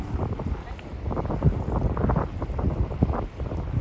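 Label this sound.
wind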